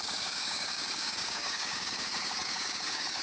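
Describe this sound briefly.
Stationary engine of a homemade circular sawmill running steadily, with the saw blade spinning free and not cutting.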